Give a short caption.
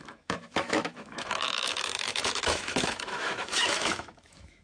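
Clear moulded plastic packaging tray crackling and clicking as it is flexed and a small figure is pulled out of it.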